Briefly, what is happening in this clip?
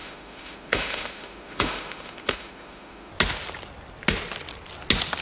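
Zippo 4-in-1 Woodsman hatchet chopping small sticks into kindling.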